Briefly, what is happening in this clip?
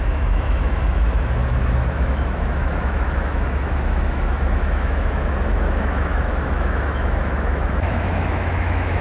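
Steady city traffic noise.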